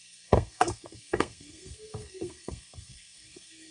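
Plastic clicks and knocks of a personal blender's blade lid being screwed onto its plastic cup, several sharp clicks in the first second and a half, then sparser, lighter ones. A faint wavering hum sits underneath.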